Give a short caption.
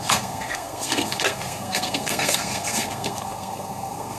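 Board-game cards being picked up and laid down on a table.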